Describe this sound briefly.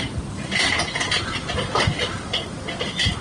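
Light, irregular clicks and taps of plastic and metal parts knocking together as a wheel is worked onto an Arrma Kraton 6S RC truck's hub by hand, about six in all.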